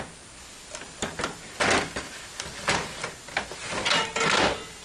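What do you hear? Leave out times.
Plastic paper cassette of an Apple LaserWriter Select 360 laser printer being handled and slid into the printer: a string of plastic clicks and knocks.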